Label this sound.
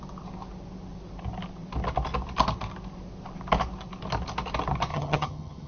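keyboard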